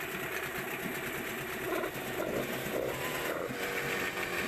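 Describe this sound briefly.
Yamaha 15 hp outboard motor running steadily at idle with its cowling off, so the powerhead's mechanical clatter is heard directly.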